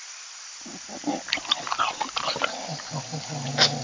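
A black-tailed deer browsing on leafy shrubs: faint, irregular soft crackles and rustles of leaves being pulled and chewed, starting about a second in. A short low hum sounds near the end.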